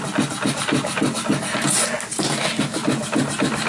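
A Pentel Hi-Polymer block eraser rubbed back and forth over pencil marks on a Post-it note, faint quick strokes at about four a second.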